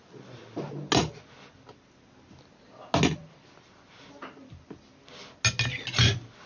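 Metal spoon clinking against a steel bowl and plates at the table: four sharp clinks spread over several seconds, the last two close together.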